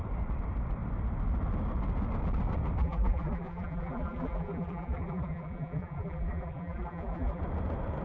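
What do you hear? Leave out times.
Long freight train of tank cars, gondolas and boxcars rolling past close by: a loud, steady rumble of steel wheels on rail.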